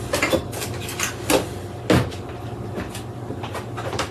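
A few short knocks and clunks of kitchen handling, the sharpest and loudest about two seconds in, over a low steady hum.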